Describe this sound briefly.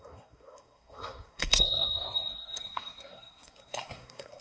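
A quick double metallic click.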